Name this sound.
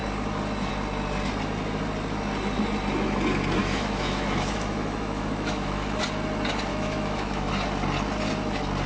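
backhoe loader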